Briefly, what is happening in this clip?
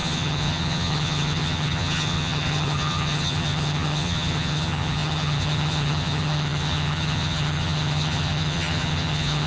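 Haulotte H21TX boom lift's diesel engine running steadily with a low, even drone while the boom is operated.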